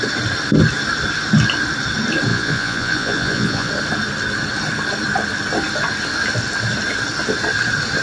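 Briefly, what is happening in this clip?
Pot of soup simmering: a faint steady hiss with scattered small bubbling pops and an occasional soft knock.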